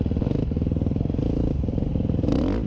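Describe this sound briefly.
Dirt bike engine heard on board, revving up and falling back again and again as the rider accelerates and shuts off through the turns of a dirt track. Frequent short knocks and clatter from the bike over the bumps run through it.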